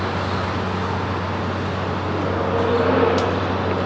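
Steady urban street traffic noise, swelling a little about two and a half seconds in.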